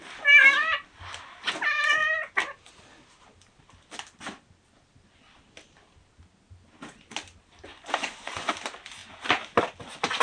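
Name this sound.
cat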